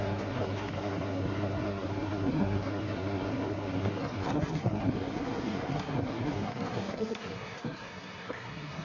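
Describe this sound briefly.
Automatic soap packing machine running.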